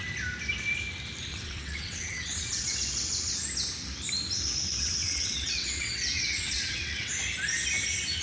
Wild Meadow Summer-Dörflis Nature Park Haßberge Germany - Wild Meadow Summer
You can hear the wonderful sound of a wild meadow typical for this area. This place is full of life you can hear different insects and beetles, in a little further distance you can recognize the singing of different species of birds
Setup:
EarSight mic's stereo pair from Immersive Soundscapes
Bayern, Deutschland, July 2022